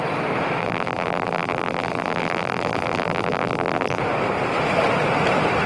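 Steady wash of choppy, whitecapped sea waves, with wind over the water.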